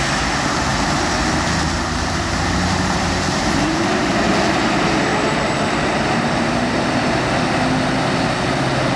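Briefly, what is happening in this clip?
Diesel engine of a Mercedes-Benz heavy-haulage tractor unit running under load as it hauls an 800-tonne transformer transport slowly past.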